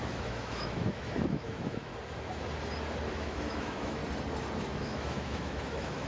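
Freight cars of a long train rolling past close by: a steady rumble of steel wheels on the rails, with a few louder thumps about a half to one and a half seconds in.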